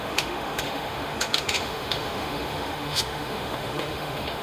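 Handling of a study Bible's thin pages: a few faint, scattered ticks and rustles of paper over a quiet room hiss.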